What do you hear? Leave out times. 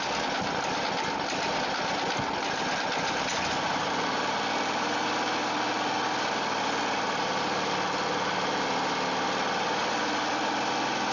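Small air-cooled generator engine running steadily on natural gas through a gas conversion kit, while the kit's adjustment screw is set for smooth running.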